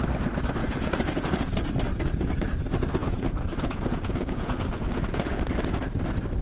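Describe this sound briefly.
Summer toboggan sled running fast down a stainless-steel trough track: a loud, steady rumble of the sled on the metal channel, mixed with wind on the microphone.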